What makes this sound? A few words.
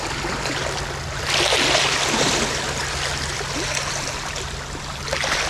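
sea waves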